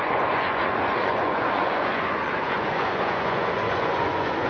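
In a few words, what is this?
jet airliner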